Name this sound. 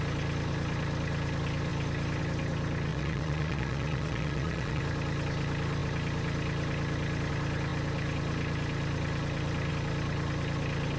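tractor engine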